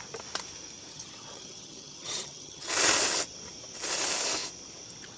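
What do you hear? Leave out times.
Ramen noodles slurped in short noisy gulps, in groups of two or three with pauses between.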